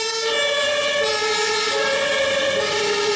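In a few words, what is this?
siren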